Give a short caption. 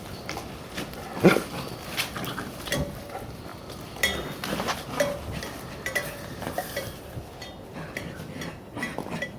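Bernese Mountain Dog puppies at play: scattered knocks and metallic clinks from hanging tin-can toys.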